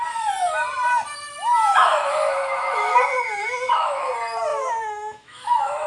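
A dog howling along to a mouth organ: long wavering howls that slide up and down in pitch, getting louder about one and a half seconds in, with a short break near the end.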